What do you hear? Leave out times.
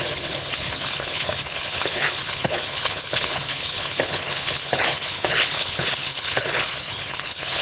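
Sliced green chillies frying with garlic and shallots in hot oil in a wok: a steady sizzle, with a wooden spatula scraping and knocking against the pan many times as they are stir-fried.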